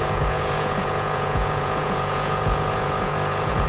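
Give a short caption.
Espresso machine pump running with a steady buzzing hum while pulling an espresso shot.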